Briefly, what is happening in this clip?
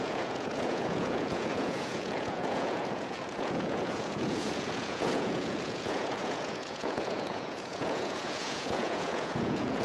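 Fireworks barrage: a dense, unbroken mix of many bangs and crackles, with a few sharper cracks standing out now and then.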